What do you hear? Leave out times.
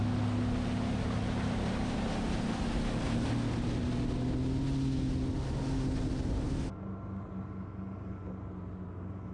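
Bass boat's outboard motor running at speed.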